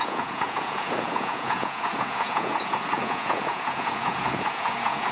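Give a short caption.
Shantui DH17C2 crawler bulldozer at work.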